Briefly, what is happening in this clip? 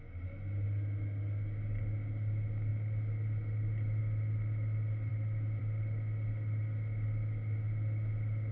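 Volvo L70 wheel loader's diesel engine heard from inside the cab, running under load with a deep steady drone while pushing snow.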